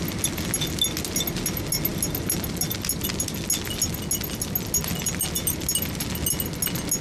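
Wood fire crackling in a tin stove: a steady, irregular run of small snaps and ticks over a low rumble of outdoor background noise.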